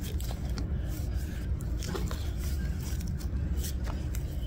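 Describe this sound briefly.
Sticky homemade slime being stretched and kneaded by hand, giving scattered small clicks and crackles as it pulls apart. A steady low rumble runs underneath.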